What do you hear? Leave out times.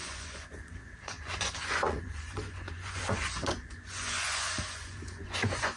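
Pages of a thick glossy photobook being turned by hand: soft paper swishes and rustles, with several light sharp ticks as the pages flip over and settle.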